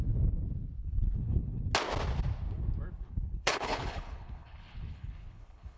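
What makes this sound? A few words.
pistol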